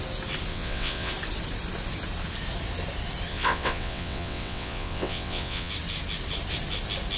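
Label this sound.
frying food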